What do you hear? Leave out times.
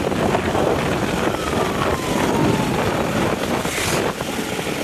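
Motor vehicle engine running on the move, with road and wind noise on the microphone.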